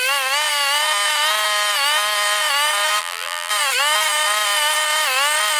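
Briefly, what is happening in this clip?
Maruyama MBS3600RS 36 cc two-stroke backpack brush cutter running hard while cutting tough grass. Its engine note dips and recovers again and again as the cutting head bites into the stems.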